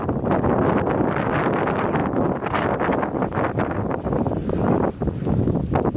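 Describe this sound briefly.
Wind blowing hard across the microphone, rising and falling in gusts.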